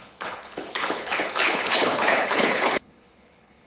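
Snooker audience applauding a safety shot. Dense clapping that stops abruptly about three seconds in, leaving faint hiss.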